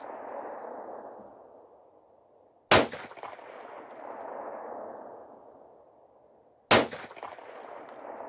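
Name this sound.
pistol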